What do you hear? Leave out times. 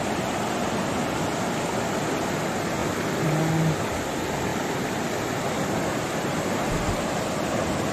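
Fast, muddy river water rushing over rocks and through rapids, a steady, even rush of noise.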